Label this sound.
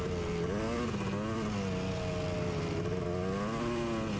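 ATV engine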